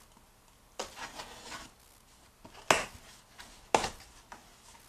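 A utility knife slitting the tape on a cardboard box with a scraping, rustling cut, then two sharp snaps about a second apart as the cardboard is pulled open.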